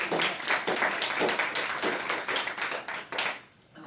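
Audience applauding: a dense run of hand claps that dies away near the end.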